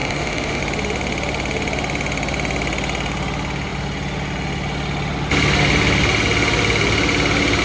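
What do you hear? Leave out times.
Steady mechanical hum and noise of workshop machinery, with several constant tones and no clear events.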